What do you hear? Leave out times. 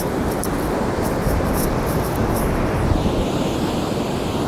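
Wind buffeting the microphone over the steady wash of ocean surf on a sandy beach, with a few light clicks.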